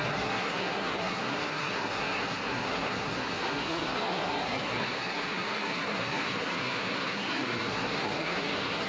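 Steady rush of floodwater flowing down a flooded street, a continuous even noise without breaks.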